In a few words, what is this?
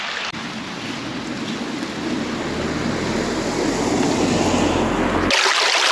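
stream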